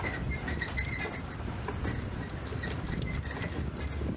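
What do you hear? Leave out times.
A safari vehicle driving over a rough dirt forest track: a steady low engine and road rumble, with the body rattling and knocking.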